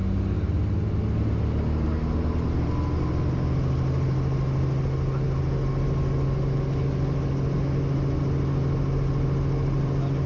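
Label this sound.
helicopter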